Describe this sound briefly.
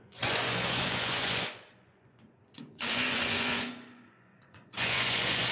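Cordless impact wrench hammering nuts tight on a tank's bolted manhole cover, one nut at a time.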